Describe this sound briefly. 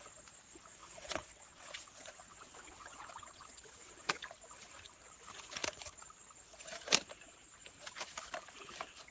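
Woven bamboo fish trap being handled.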